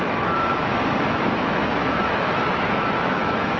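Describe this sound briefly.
Steady roar of aircraft engine noise at an airport.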